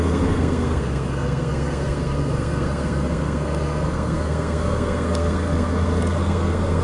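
Honda CB650F's inline-four engine running steadily at low speed, an even low hum with road noise.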